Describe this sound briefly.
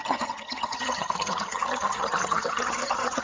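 Water pouring from a kitchen faucet into a glass, the pitch of the filling rising steadily as the glass fills up.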